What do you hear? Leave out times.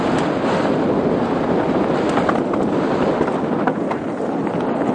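Mountain bike descending a loose rocky gravel trail: a steady rush of wind on the camera microphone mixed with tyres rolling over stones, broken by a few sharp knocks from the bike over rocks.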